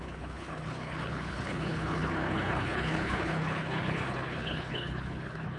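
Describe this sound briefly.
A motor vehicle's engine passing close by.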